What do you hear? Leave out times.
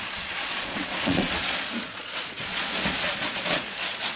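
Packaging being handled and unwrapped.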